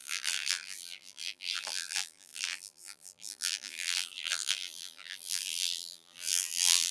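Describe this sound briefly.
Hands rubbing back and forth over a sheet of paper laid on an inked gel printing plate, burnishing it to pull a print.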